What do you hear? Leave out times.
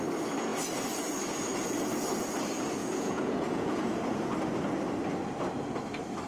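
Bombardier R62A subway train running along a curved elevated track and pulling away: steel wheels squealing high on the curve over a dense clatter of wheels on rail.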